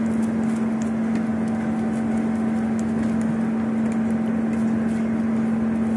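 A cat licking and chewing soft cheese, making many small wet clicks, over a steady low hum.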